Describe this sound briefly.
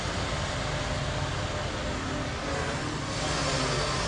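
Cat 335 and Volvo hydraulic excavators running while digging and swinging loads of topsoil: a steady diesel engine drone with a constant hum.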